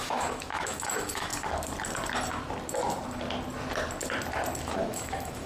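A Doberman chewing raw meat and bone, with irregular crunches and clicks of teeth on bone, several a second.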